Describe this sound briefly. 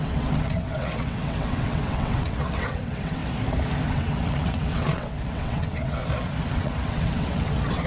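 Chicken wings sizzling in a thick, reducing honey sauce in a stainless steel wok, with a metal spatula scraping and knocking against the pan now and then. A steady low rumble runs underneath.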